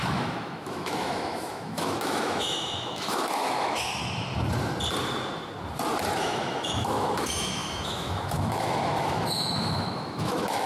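Squash rally: the ball cracking off rackets and walls in quick, irregular knocks, with short rubber-soled shoe squeaks on the wooden court floor.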